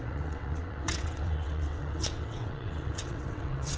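Garlic bulbs being pulled apart by hand into cloves, the dry papery skins rustling, with a few short sharp crackles, over a steady low hum.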